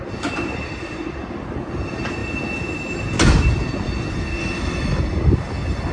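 Passenger train rolling along the rails, with a low rumble throughout and a steady high-pitched wheel squeal for a few seconds. Several sharp knocks from the wheels on the track come through it, the loudest about three seconds in.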